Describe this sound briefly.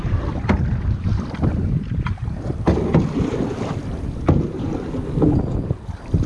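Wind buffeting the microphone over choppy water, with irregular knocks and clunks from an oar and a paddle working an aluminium rowboat.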